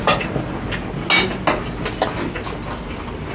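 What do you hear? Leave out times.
Metal spoons clinking and tapping on plates and serving dishes while food is served and eaten: scattered light clicks at irregular spacing.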